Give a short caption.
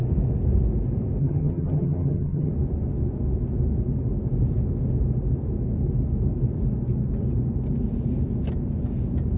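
Road and engine noise heard inside a moving car's cabin: a steady low hum and rumble.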